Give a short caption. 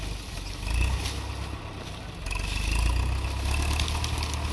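Engine running with a steady low hum.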